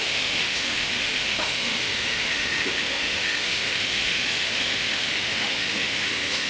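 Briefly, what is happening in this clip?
Steady, even background hiss at a constant level throughout, such as a kitchen extractor or the recording's own noise floor.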